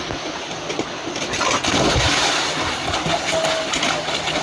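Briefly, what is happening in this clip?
Water splashing in a river as a child jumps in and swims, a series of irregular splashes over a steady background of moving water.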